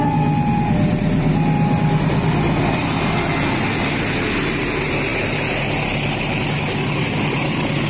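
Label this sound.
train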